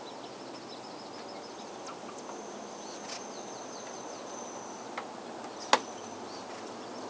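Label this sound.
bird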